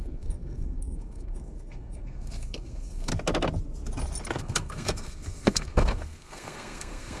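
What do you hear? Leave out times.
Ford pickup truck driving on a rough dirt track, heard from inside the cab.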